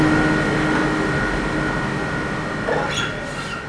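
Last chord of a fingerpicked acoustic guitar ringing and fading away, with a short squeak about three seconds in as the hand comes down on the strings.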